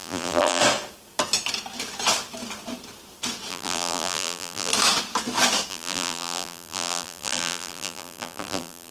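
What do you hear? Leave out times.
Hands handling plastic SMD component reels and the metal rod that holds them on a pick-and-place machine's feeder rack: scattered knocks, clicks and rustles.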